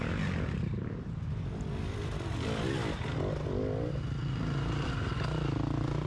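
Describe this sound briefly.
Off-road dirt bike engines revving and running, their pitch rising and falling as riders work the throttle through a tight wooded section.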